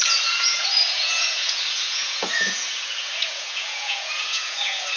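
Birds chirping and calling, many short high notes scattered throughout, over steady outdoor background noise. A few soft clicks come right at the start, and a brief low sound about two and a half seconds in.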